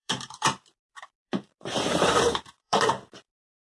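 Rotary cutter run along an acrylic ruler through pieced cotton fabric on a cutting mat, trimming the table runner's edge straight. The cut itself is a noisy stretch of about a second in the middle, with short clicks and knocks of the ruler and cutter being handled before and after it.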